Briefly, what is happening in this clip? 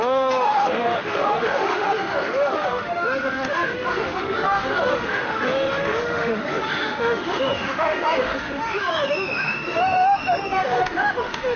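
Players and spectators shouting and cheering over one another in celebration of a goal, many voices at once.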